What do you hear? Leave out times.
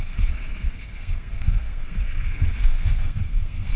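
Wind rumbling on a chest-mounted action camera's microphone as a 2017 Yeti SB5 full-suspension mountain bike rolls over a rocky dirt singletrack. Scattered clicks and rattles come from the tyres on gravel and from the bike's parts.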